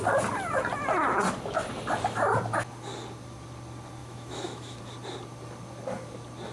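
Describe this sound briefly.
Boxer puppies crying and whining.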